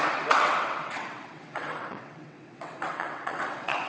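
Table tennis rally: the ball clicks sharply off the bats and the table top, several hits in quick succession.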